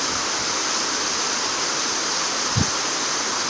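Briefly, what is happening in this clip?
Steady outdoor background hiss, even throughout and strongest in the high range, with a few faint soft knocks scattered through it.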